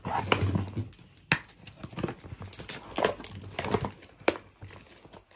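A glossy printed plastic toy packaging bag being handled and crumpled, giving irregular crinkling crackles.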